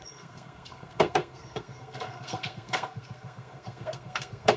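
Scattered sharp clicks and knocks with light scraping from a TV circuit board and soldering tools being handled while a three-legged output transistor is desoldered. The loudest knocks come a little over a second in and near the end.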